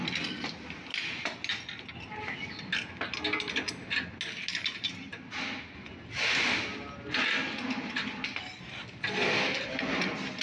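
Pliers and small metal parts clicking and clinking against the throttle linkage of a mini tiller's small petrol engine as it is being fitted, with a few short rustling bursts.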